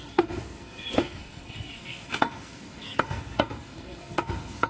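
Butcher's knife chopping goat meat on a wooden chopping block: sharp, irregular knocks, about eight in five seconds.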